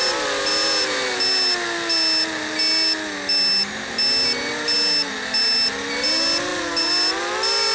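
FPV quadcopter's electric motors whining, heard close up from the onboard camera. Their pitch drops and then climbs again as the throttle changes, while a high-pitched beeper sounds a little under twice a second.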